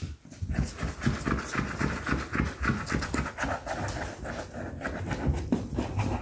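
A Yorkie puppy panting in quick, rhythmic breaths, strongest for a few seconds starting about half a second in, then fading.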